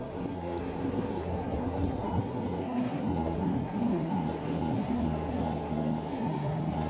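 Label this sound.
ocean surf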